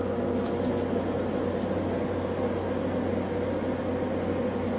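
Steady low hum with an even hiss, like a fan or small motor running, with a couple of faint clicks about a second in.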